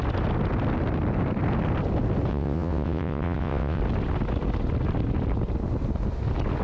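Steady wind rumble on the microphone from a fishing boat running at speed, with the boat's engine and water noise mixed in.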